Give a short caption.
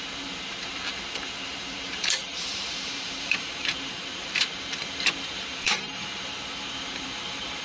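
Three-phase power cabinet's rotary disconnect switch and red emergency-stop button being operated: four loud, sharp clacks of switching, with lighter clicks in between, over a faint steady hum.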